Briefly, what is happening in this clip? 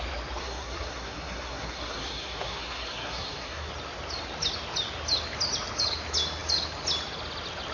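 Nature ambience of steadily flowing water with a low rumble underneath.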